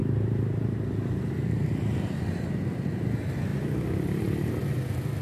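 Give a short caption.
Steady low rumble of a motorcycle engine idling close by, running evenly without revving.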